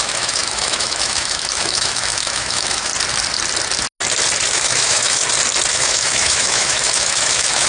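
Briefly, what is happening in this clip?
Steady rain falling on wet pavement, a soft hiss with many small drops pattering.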